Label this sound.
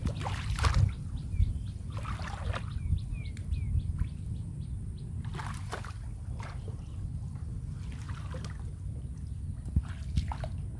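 water splashing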